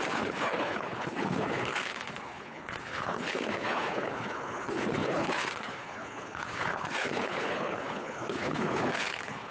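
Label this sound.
fireworks cake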